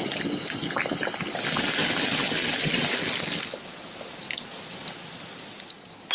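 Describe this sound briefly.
Hot water in a glass pot bubbling and hissing as sago pearls are poured in and boil, with small crackles.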